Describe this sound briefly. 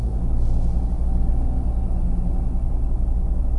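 Deep, loud rumbling drone of a horror-style intro soundtrack.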